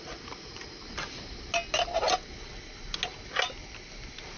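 Eating utensils clinking against dishes during a meal: about half a dozen short, sharp clinks, some with a brief ring, the loudest about three and a half seconds in.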